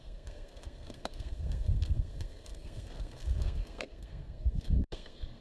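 Mountain bike rolling over roots and dirt on a forest trail, with sharp clicks, knocks and rattles, and gusts of wind buffeting the microphone. The sound breaks off abruptly about five seconds in.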